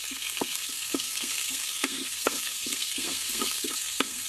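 Minced garlic and green onion sizzling in hot oil in a steel wok, while a metal spatula stirs them, scraping and knocking against the wok at irregular moments.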